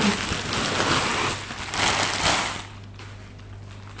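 Plastic postal bag rustling and crinkling as it is pulled off a bubble-wrapped parcel, dying away about three seconds in.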